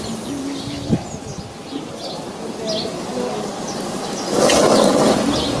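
Farmyard ambience: scattered short chirps of small birds, a short low animal call about half a second in, and a brief loud rustling burst a little before the end, the loudest sound here.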